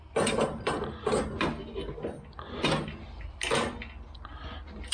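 Irregular metallic clicks and knocks as a snowblower engine's carburetor is worked free by hand, its small throttle and choke linkages rattling against it.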